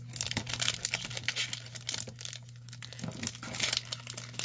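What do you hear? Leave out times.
Panini Score football card pack's foil wrapper crinkled and torn open by hand, a continuous run of crackles and rips.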